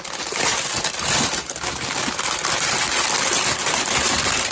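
Clear plastic packaging bag crinkling as it is handled and pulled open: a dense, continuous run of crackles and rustles, very crinkly.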